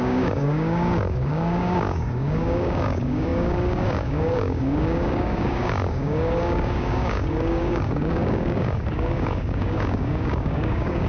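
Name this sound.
snowmobile engine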